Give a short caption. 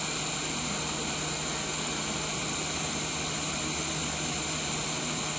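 Hot air rework gun blowing a steady hiss of hot air onto a surface-mount PWM controller chip to melt its solder and desolder it, with a steady low hum under the hiss.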